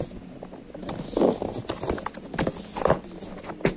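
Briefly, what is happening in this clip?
Cardboard headphone retail box being handled and turned over: scattered light taps and knocks with brief scraping rustles.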